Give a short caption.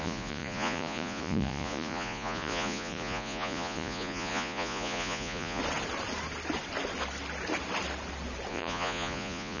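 Water splashing and sloshing as a child swims and kicks.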